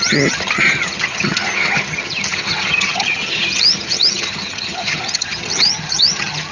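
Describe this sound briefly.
A herd of goats on the move.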